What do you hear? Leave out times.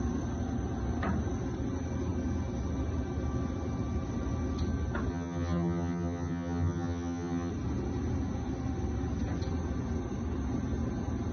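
HEM VT140HA-60 vertical band saw running under power: a steady mechanical hum and drone, with a few light clicks.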